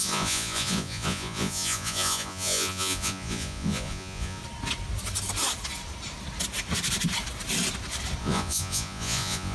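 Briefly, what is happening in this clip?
Hands working corrugated cardboard and masking tape on a cutting mat: a pencil scraping across the board, tape being pressed down, and the cardboard being folded. Scattered sharp taps and clicks run throughout.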